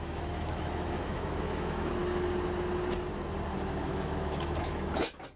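Heavy truck engine idling steadily, with a faint steady whine in the middle and a couple of sharp metallic knocks near the end.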